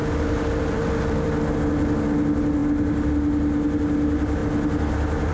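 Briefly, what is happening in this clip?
Ultralight gyroplane in flight: its engine and propeller drone steadily.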